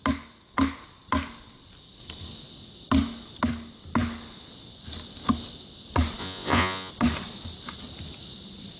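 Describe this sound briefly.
The fixed steel blade of a Gerber Bear Grylls Ultimate Survival Knife chopping into a dead branch like a hatchet. It starts with a few light taps.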